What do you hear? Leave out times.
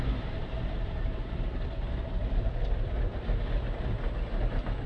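Motorboat engine running steadily with a low hum, under a constant rushing noise.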